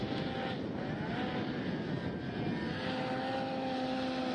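Ski-Doo 850 E-TEC two-stroke snowmobile engine, bored out to a 927 big bore, running hard under load as the sled climbs through deep snow. Its pitch rises briefly about half a second in and holds steady from about two and a half seconds in, then the sound cuts off abruptly near the end.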